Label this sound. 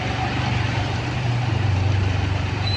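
motorcycle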